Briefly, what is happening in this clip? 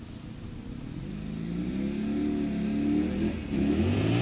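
Motorcycle engine accelerating.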